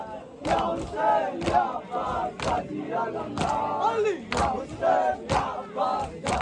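A group of men chanting a mourning chant together while beating their chests in unison (matam). Sharp hand slaps fall about twice a second over the voices.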